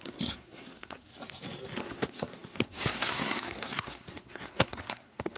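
Handling noise: irregular clicks, knocks and rustling as a handheld camera is moved about, with a brief rustle about two and a half seconds in. No vacuum motor is running.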